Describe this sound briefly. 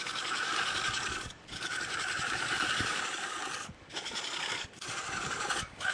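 A turning tool scraping against wood spinning on a lathe, a rasping noise.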